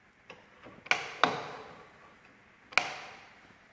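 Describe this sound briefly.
Sharp metallic clacks from the feed-range sliding block on an Ajax AJRD55H radial drill's gearbox panel being shifted by hand: a couple of soft knocks.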